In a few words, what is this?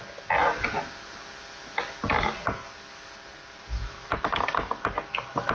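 clicks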